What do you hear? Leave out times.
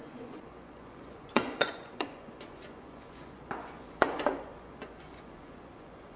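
Tableware clattering.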